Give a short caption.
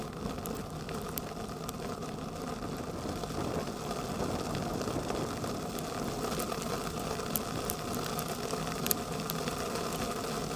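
Bicycle rolling along an asphalt road in a hail shower: a steady rumble and rattle of tyres and frame, with scattered sharp ticks of hailstones striking the bike and the handlebar-mounted camera.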